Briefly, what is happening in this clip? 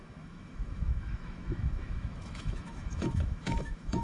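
Potatoes knocking one after another into a hard, ringing container as they are set out to be washed.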